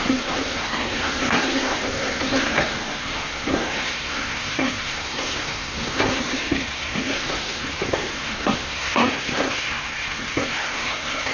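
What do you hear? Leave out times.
Raw chicken pieces and spice masala sizzling in a nonstick pan, with a wooden spatula scraping and knocking against the pan as the mix is stirred, in scattered short clicks over the steady frying hiss.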